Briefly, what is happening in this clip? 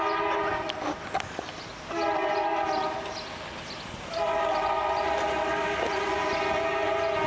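Multi-chime locomotive air horn on an approaching CSX freight train sounding for the grade crossing.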